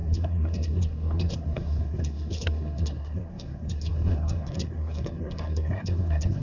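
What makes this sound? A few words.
hummingbird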